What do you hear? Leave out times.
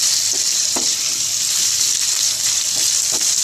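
Sliced onions hitting hot oil in a kadai.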